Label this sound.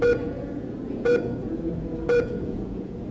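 patient monitor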